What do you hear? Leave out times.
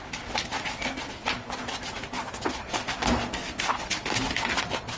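Metal spoon stirring and scraping a dry mix of chopped nuts, candied fruit and coconut around a bowl.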